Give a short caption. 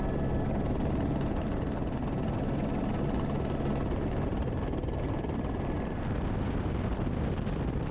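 Helicopter running steadily in flight, heard from inside the cabin: a loud, even rush of rotor and turbine noise with a faint steady whine.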